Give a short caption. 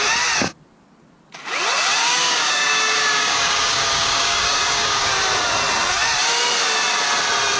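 Makita DUC254Z 18 V cordless top-handle chainsaw running and cutting wood, its motor pitch dipping and recovering as the chain bites.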